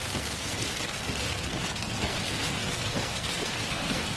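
Heavy rain hitting a car's windshield and roof, heard from inside the car as a steady, dense hiss.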